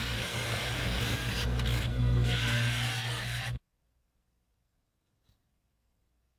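Bench buffer motor running with a steel sword blade pressed against its spinning abrasive wheel: a steady hum under a harsh rubbing, grinding hiss. It cuts off suddenly a little over three and a half seconds in.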